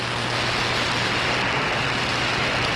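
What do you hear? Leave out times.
Steady shortwave static and hiss from an SDRplay receiver tuned to the 4930 kHz Voice of America broadcast, with a low steady hum underneath; no programme speech comes through the noise.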